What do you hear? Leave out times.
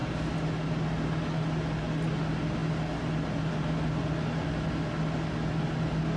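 Steady mechanical hum: one constant low tone over an even whir.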